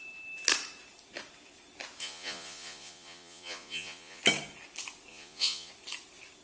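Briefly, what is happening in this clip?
A metal fork and a small steel bowl clinking and scraping against a plate of chow mein noodles, in many short clicks and a few longer scrapes, with some chewing.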